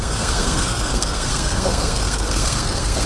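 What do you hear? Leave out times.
Outdoor background noise.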